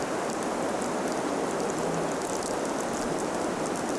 stalking through the frozen march I encountered some strange flipping-flopping sound. After short investigation I discovered that it is produced by half torn-off birch bark rapidly waving in the blizzard
Lithuania